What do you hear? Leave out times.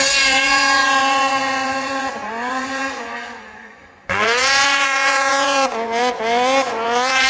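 Snowmobile engine revving hard and holding high revs as the sled is pulled up into wheelies, in about five separate runs.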